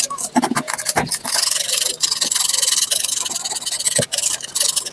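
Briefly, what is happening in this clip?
Small screwdriver tip scraping a crust of rust and grime off a steel scissor blade: irregular scratching with many small ticks and clicks as flakes break away.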